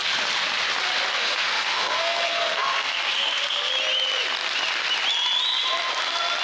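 Large crowd applauding and cheering, steady clapping with many voices whooping and yelling over it; it starts abruptly.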